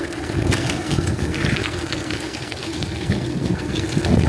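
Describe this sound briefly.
Bicycle being ridden over rough trail ground: a steady rumble of tyres with frequent clicks, knocks and rattles from the bike, swelling louder at times.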